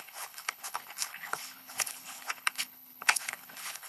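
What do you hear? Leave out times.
Irregular sharp clicks and rustling of gloved hands working a self-adjusting wire stripper on thin CAN wires, stripping their insulation. A faint steady hum sits underneath for most of it.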